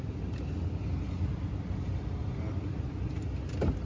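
Car engine idling, heard from inside the cabin as a steady low rumble, with a few short clicks near the end.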